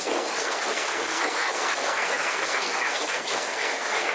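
Audience applause: many people clapping steadily and densely.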